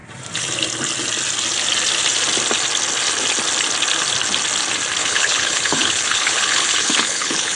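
Hot oil in a karahi bursts into a sizzle about half a second in as a flour-battered chicken leg goes in, then keeps up a steady bubbling sizzle with scattered crackles while the leg deep-fries.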